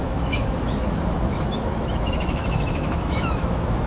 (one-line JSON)
{"title": "Helsinki, Finland - Port of Helsinki", "date": "2011-08-10 18:07:00", "latitude": "60.17", "longitude": "24.96", "altitude": "4", "timezone": "Europe/Helsinki"}